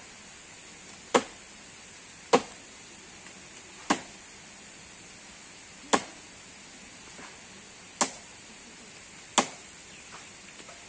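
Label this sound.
chopping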